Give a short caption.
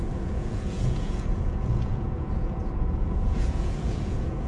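Road and tyre rumble inside the cabin of a moving Tesla Model S Plaid.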